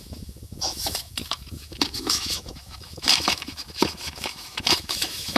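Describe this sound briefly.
Handling noise: irregular rustling and light clicks and knocks as a book or disc case is handled and set back on a shelf while the tablet is moved about.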